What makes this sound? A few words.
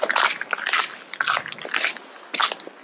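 footsteps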